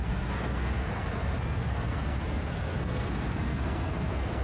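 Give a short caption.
Steady roar of heavy multi-lane highway traffic, trucks, buses and cars passing, with a low engine rumble under it.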